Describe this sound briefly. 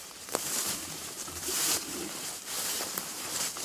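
Footsteps and leafy brush rustling as someone pushes through dense undergrowth. The rustling swells and fades.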